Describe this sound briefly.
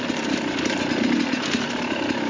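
Sherco 300 SE Factory two-stroke enduro engine under way, held mostly on the throttle, with the throttle rolled off and back on several times.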